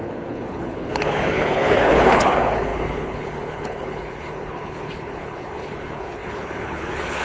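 Road traffic noise: a motor vehicle swells up and fades past about two seconds in, and another near the end, over steady road noise.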